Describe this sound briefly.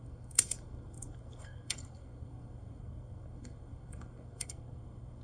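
Brittle sweet tamarind pod shells cracking and snapping as they are peeled by hand: a scatter of small sharp clicks.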